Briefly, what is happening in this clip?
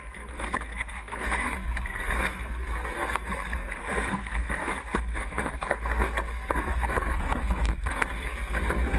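Water rushing and splashing around a surfboard's nose as it is paddled into and rides a wave, with heavy low wind buffeting on the board-mounted microphone.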